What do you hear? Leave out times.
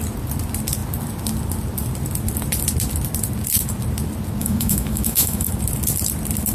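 Fire of dry twigs and sticks crackling faintly.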